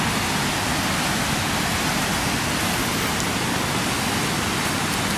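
Flooded river rushing in high, fast water: a steady, even rush with no breaks.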